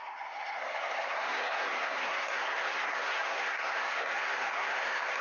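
Audience applauding, the clapping swelling up over the first second and then holding steady, with voices under it.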